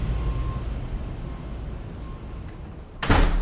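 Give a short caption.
A balcony door being shut.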